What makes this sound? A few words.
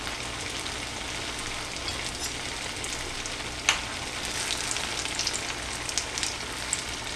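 frying oil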